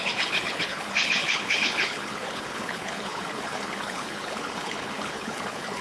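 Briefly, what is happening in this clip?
Repeated rasping, finely pulsed animal calls in several short bouts.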